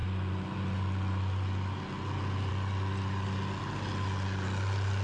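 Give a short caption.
Antique farm tractor engine running steadily at high throttle while pulling a weight-transfer sled.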